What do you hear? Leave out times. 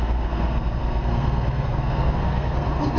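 Steady drone of an 18-wheeler's diesel engine and road noise heard inside the cab while cruising on the highway.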